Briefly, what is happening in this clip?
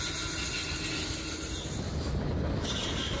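Small high-speed grinder with a disc on a long extension shaft, running with a steady high-pitched whine as it grinds the cast iron of a tractor transmission housing. The sound drops out briefly several times.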